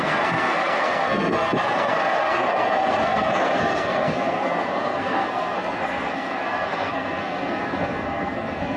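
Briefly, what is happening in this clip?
Diesel-electric locomotive and passenger carriages passing at speed.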